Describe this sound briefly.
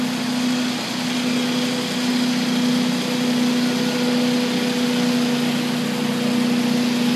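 Small gasoline engine of a leaf blower running at a steady high speed.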